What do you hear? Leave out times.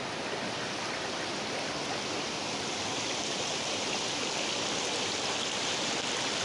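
Shallow river running over stones and gravel: a steady rush of water.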